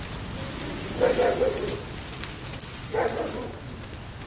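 A dog vocalizing twice, short barks or whines about a second in and again about three seconds in.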